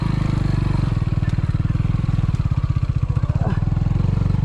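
Motorcycle engine running at low revs with a fast, even putter, on a slippery mud track.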